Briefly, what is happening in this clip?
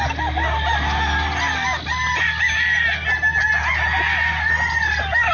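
Many gamefowl roosters crowing and clucking at once, their calls overlapping without a break, over a steady low hum.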